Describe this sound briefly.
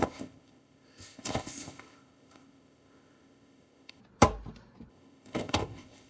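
A VHS cassette and its box being handled: scattered sharp clicks, knocks and short rustles as the box is turned and set down and the cassette is picked up. A faint steady hum runs underneath.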